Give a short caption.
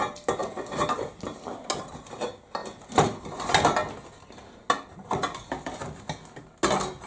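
Metal bench grinder parts being handled during disassembly: the housing, casting, tools and small parts knocking and clinking against each other and the bench.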